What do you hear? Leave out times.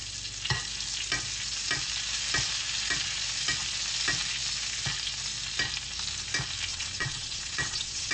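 Onions frying and sizzling in butter in a pan, with a steady hiss.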